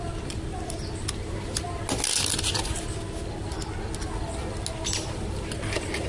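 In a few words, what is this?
metal clinks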